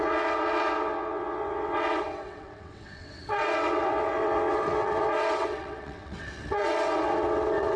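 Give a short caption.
Amtrak P42DC diesel locomotive's air horn sounding a long series of chord blasts, some short and some long, growing louder as the train approaches.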